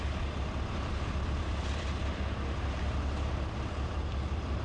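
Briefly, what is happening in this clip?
Fire truck engine running steadily.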